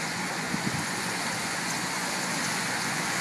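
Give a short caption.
Steady hiss of rain falling on a wet road.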